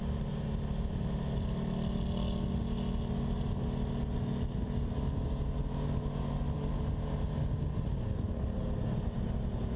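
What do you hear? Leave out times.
Honda motorcycle engine running steadily at cruising speed, with wind rush on the mounted camera.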